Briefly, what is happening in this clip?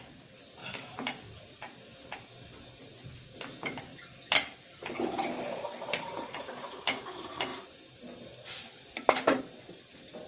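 Wooden rolling pin knocking and clattering on a wooden rolling board while roti dough is rolled out: a string of irregular sharp knocks.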